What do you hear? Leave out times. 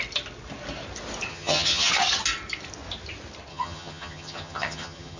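Water splashing and dripping in short bursts as a wet cloth is worked over a bare foot, with a few small drips between them.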